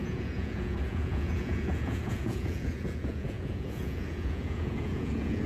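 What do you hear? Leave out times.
Freight train of oil tank cars rolling past close by: a steady rumble with wheels clicking over the rail joints.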